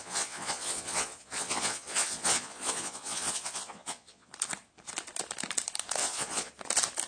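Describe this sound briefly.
A Snackers chips packet, a foil-lined plastic snack bag, crinkling and tearing as it is pulled open by hand.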